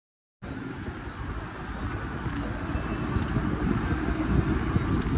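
Begins with a moment of dead silence, then the engine and road noise of a moving bus: a steady, noisy rumble that grows louder over the last few seconds.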